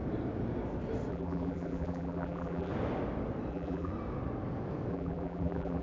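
Steady background rumble and murmur of a busy exhibition hall, with faint distant voices and no one speaking into the microphone.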